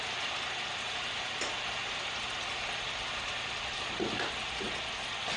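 Butter and garlic sizzling steadily in a hot pan, with a few light knocks, the loudest just before four and a half seconds in.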